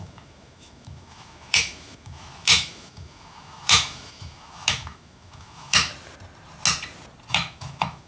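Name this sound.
knife chopping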